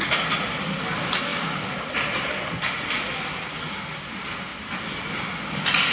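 Ice-rink ambience: a steady hum with several short, hissing scrapes of skate blades on the ice, the strongest near the end.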